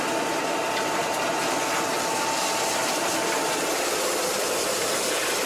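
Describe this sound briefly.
Massey Ferguson 2220 tractor heard from inside the cab, engine running steadily under load while its rear mower cuts tall weeds, with a dense mechanical clatter and a steady high whine.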